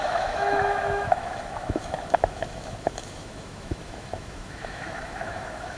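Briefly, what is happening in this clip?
Muffled underwater sound picked up by a camera in its housing: pebbles click now and then as a hand sifts the seabed.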